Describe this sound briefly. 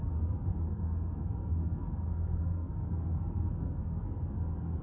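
A car driving at highway speed: a steady low rumble of road, tyre and engine noise with a faint steady hum above it.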